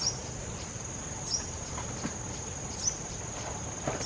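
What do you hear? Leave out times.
A steady high-pitched insect chorus, crickets or similar.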